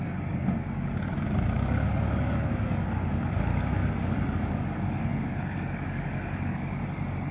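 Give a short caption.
Farm tractor diesel engines running steadily under heavy load, one tractor towing another that pulls a trolley piled with sugarcane.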